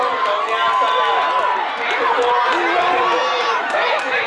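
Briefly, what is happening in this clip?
Crowd of spectators shouting and cheering a youth relay race, many voices overlapping continuously.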